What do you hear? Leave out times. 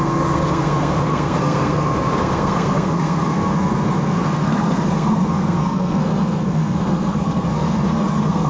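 Motorcycle engine running steadily while riding at cruising speed, with wind and road noise over it.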